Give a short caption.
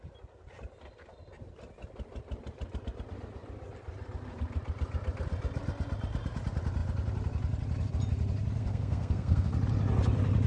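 Single-cylinder diesel engine of a loaded công nông farm truck chugging under load, with rapid, even firing pulses.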